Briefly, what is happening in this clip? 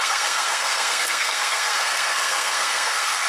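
Homemade metal lathe running with its cutter taking a cut on a metal shaft: a steady machine hum and whine under a dense hiss of cutting.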